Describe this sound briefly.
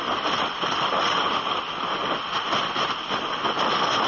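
Storm wind and driving rain buffeting an outdoor camera microphone, with many small drop hits on the housing.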